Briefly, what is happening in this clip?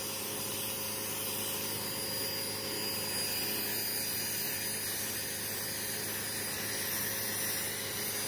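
Vacuum cleaner running steadily with a constant motor hum and whine.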